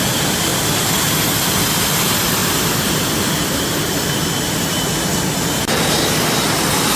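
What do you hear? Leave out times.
F/A-18 Hornet jet engines running as the jets taxi close by: a loud, steady rush of noise with a high whine that wavers slowly in pitch.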